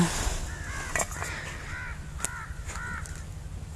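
A bird calling faintly outdoors: a run of about six short, arched calls over two seconds, starting a little after a second in, with a few sharp clicks among them.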